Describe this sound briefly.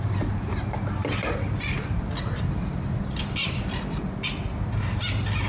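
A flock of feral parrots squawking, with harsh calls at irregular intervals.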